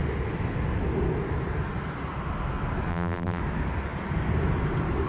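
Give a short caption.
Shears cutting bait crab on a fiberglass boat deck: scattered sharp clicks and crunches, over a steady low rumble.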